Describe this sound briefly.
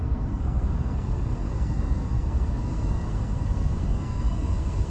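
Steady outdoor rumble on a GoPro microphone, mostly low and uneven like wind buffeting the mic.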